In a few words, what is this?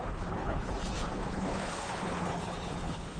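car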